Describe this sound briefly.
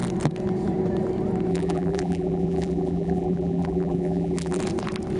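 Cabin noise inside a Boeing 767-300ER on the ground before takeoff: the engines' steady hum at low power with a constant droning tone. Scattered light clicks and knocks sound over it.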